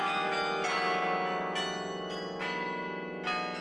Le Quesnoy - Carillon
Maitre Carillonneur : Mr Charles Dairay